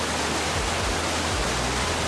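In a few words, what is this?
rain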